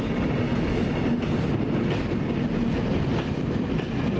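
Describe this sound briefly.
Loaded freight wagons rolling past at close range, steel wheels running over the rails with a steady roar and a constant clickety-clack over the rail joints. The train is running to scour rust off the rails of a track.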